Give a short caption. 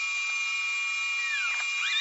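Steady, faint, high-pitched whine from a Dell PowerEdge server's cooling fans as the machine reboots.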